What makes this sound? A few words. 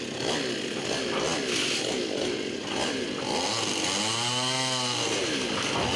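chainsaw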